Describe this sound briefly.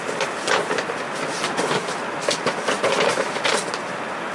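Paper instruction leaflets rustling and crackling as their pages are handled and turned.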